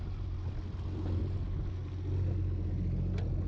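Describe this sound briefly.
Outboard motor running steadily at trolling speed, a low even drone, with water rushing along the boat's side.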